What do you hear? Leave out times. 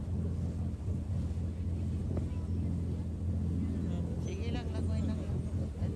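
A boat's engine running with a steady low drone, under wind noise buffeting the microphone.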